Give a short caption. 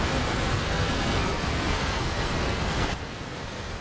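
Waterfall: a loud, steady rush of falling water with no pitch or rhythm.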